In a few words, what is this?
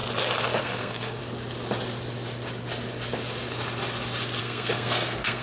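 plastic bag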